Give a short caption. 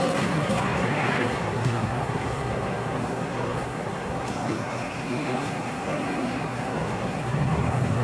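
KiHa 120 diesel railcar's engine idling steadily.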